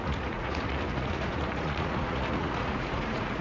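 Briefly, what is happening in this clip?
Steady rain falling, an even hiss of rainfall.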